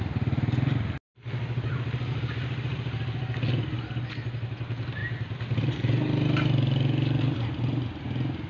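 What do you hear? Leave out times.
A motor engine running steadily, swelling and easing several times.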